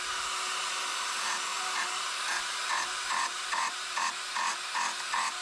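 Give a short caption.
Handheld power carving tool running and being worked against wood, shaping a carved wooden crow. Its motor whines steadily over a hiss.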